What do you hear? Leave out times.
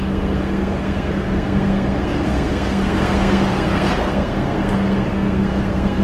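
Protein skimmer pumps running on a test bench: a steady electric-motor hum at one constant pitch over a low rumble and the rush of water and air.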